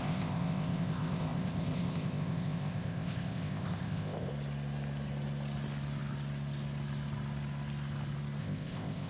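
Hydrovac truck's engine and vacuum blower running with a steady hum while its suction hose clears a catch basin.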